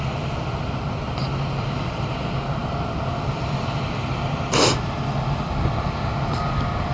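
Steady low rumble from a large barn fire and the vehicles around it, with one short, sharp burst of noise about four and a half seconds in.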